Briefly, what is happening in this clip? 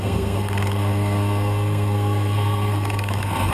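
BMW K1300R's inline-four engine heard from the rider's seat.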